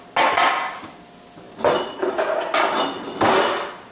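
A few sharp clinks and knocks of glass and metal, each ringing briefly, as a glass jar of juice is closed with its lid.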